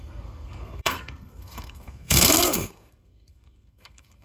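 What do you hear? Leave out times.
Scattered light metal clicks and knocks.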